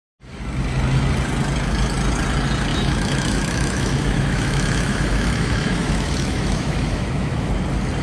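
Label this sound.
road traffic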